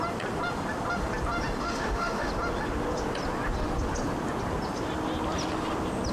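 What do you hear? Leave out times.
A flock of waterfowl calling continuously, with many short calls overlapping in quick succession over a steady background noise.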